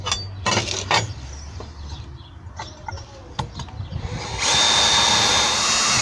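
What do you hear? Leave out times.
Cordless drill with a small 3.5 mm bit drilling a pilot hole through steel plate.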